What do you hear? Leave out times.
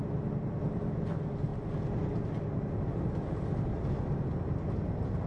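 Hino QKG-LV234N3 city bus running on its diesel engine, a steady drone.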